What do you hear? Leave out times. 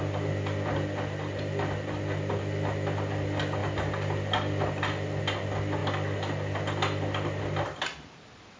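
Candy Grand'O Vita front-loading washing machine tumbling its wet load during the wash: the drum motor hums steadily, with light irregular clicks throughout.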